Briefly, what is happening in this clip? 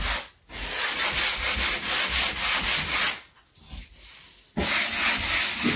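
Sandpaper rubbed by hand over primed wooden cabinet face frames, scuff-sanding the dried primer before paint.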